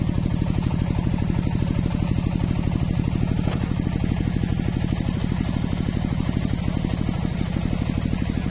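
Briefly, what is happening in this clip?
Engine-driven homemade circular saw bench running steadily while its blade rips lengthwise through a mahogany log.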